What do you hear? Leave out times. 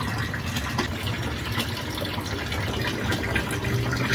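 Water pouring steadily from a pipe into a small concrete fish pond, a continuous splashing flow.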